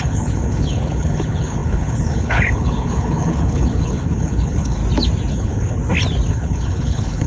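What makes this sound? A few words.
sparrow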